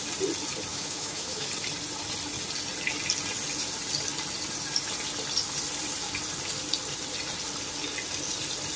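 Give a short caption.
Fish pieces simmering faintly in masala gravy in a wok: a low, steady hiss with occasional small pops.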